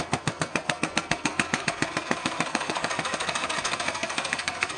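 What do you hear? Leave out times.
Rail thermite welding.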